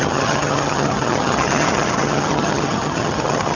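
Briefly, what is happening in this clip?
Wind rushing over the microphone during a downhill ski run, mixed with skis scraping and hissing over hard-packed snow. The steady rush swells and eases a little as speed changes.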